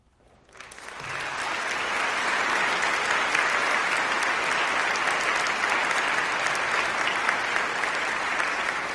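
Concert audience applauding. After a brief hush, the clapping swells up within about a second and then holds steady.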